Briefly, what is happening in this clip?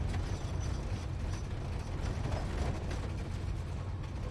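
Sports car driving, its engine a steady, deep low rumble.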